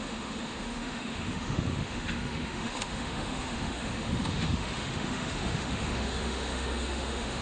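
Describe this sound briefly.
Steam locomotive and its coaches running slowly on the line, a steady rumble that grows louder as the train draws nearer, with a few short sharp clicks.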